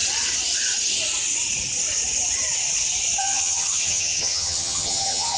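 A large flock of birds flying overhead, with scattered faint short calls over a steady high-pitched hiss.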